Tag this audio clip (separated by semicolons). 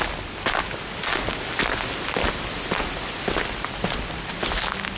footstep; footsteps; gravel; leaflitter; step; steps; walk; walking